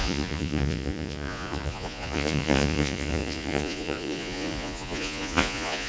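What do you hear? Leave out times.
Mountain bike being ridden over a dirt and rock trail: continuous tyre and riding noise broken by frequent irregular knocks and rattles.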